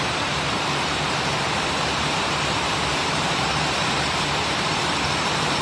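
Steady, loud din of chain-making machines running on a factory floor, a dense clatter with a low hum underneath.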